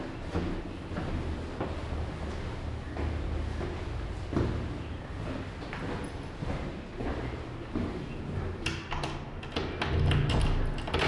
Ascolto il tuo cuore, città. I listen to your heart, city. Several chapters **SCROLL DOWN FOR ALL RECORDINGS** - “Shopping au marché ouvert sur la place at the time of covid19” Soundwalk
“Shopping au marché ouvert sur la place at the time of covid19” Soundwalk
Chapter XXXI of Ascolto il tuo cuore, città. I listen to your heart, city.
Thursday April 2nd 2020. Shopping in the open air square market at Piazza Madama Cristina, district of San Salvario, Turin, twenty three days after emergency disposition due to the epidemic of COVID19.
Start at 10:44 a.m., end at h. 11:11 a.m. duration of recording 26’58”
The entire path is associated with a synchronized GPS track recorded in the (kml, gpx, kmz) files downloadable here: